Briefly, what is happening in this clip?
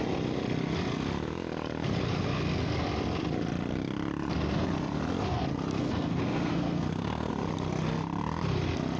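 Yamaha YFZ450 sport quad's single-cylinder four-stroke engine running hard along a dirt trail.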